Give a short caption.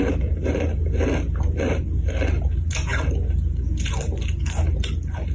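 A person chewing a mouthful of crunchy snack chips.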